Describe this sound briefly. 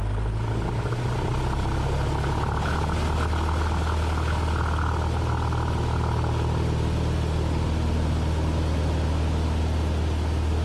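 Light Cessna aircraft's piston engine and propeller running loud and steady.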